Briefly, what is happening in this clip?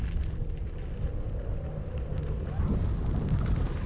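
Airflow buffeting the microphone of a camera mounted on a hang glider's wing during a running launch and lift-off: a steady low rumbling rush of wind noise.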